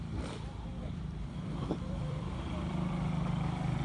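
A motor engine running with a steady low hum that grows louder in the second half, with a single sharp click about two seconds in.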